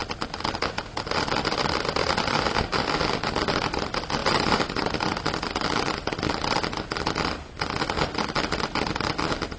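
Ground fountain firework spraying sparks with a dense crackling hiss. It builds up about a second in, drops off briefly near the middle, and dies out just before the end.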